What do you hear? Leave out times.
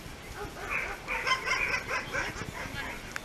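Dogs barking.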